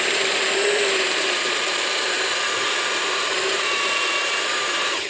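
Electric belt sander running steadily while sanding the curved cut edge of a deck board, then switched off and winding down about four and a half seconds in.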